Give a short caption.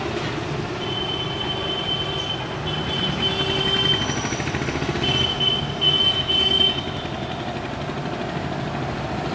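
Steady hum of distant city traffic, with short high-pitched chirps of small birds scattered over it.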